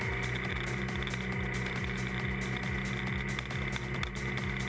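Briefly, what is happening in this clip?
Trail motorcycle engine running at a steady cruise, its pitch holding level throughout.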